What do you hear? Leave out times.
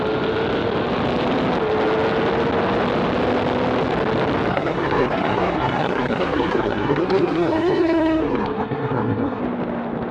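Onboard sound of a 2007 Honda CBR600RR's inline-four engine at racing revs.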